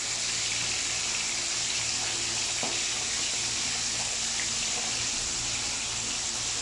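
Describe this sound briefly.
Battered trevally frying in a pan of hot oil over low heat: a steady sizzle of bubbling oil.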